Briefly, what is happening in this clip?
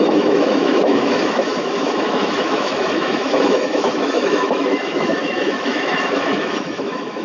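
Railway carriage running along the line, heard from an open window: a steady rumble and rattle of wheels on track, with several brief high wheel squeals as the train rounds a curve.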